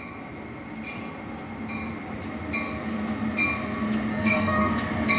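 NJ Transit ALP-46 electric locomotive pulling into a station, growing louder with a steady low hum. From about two and a half seconds in its bell rings about twice a second.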